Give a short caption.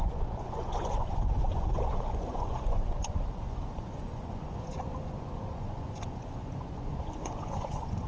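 Shallow river water lapping and gurgling at the shoreline.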